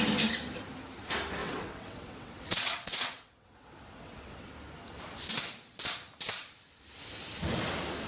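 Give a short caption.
Air-powered drill on a pneumatic auto-feed rig running steadily with a high hiss of air.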